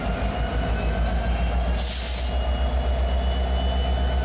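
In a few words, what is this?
diesel locomotive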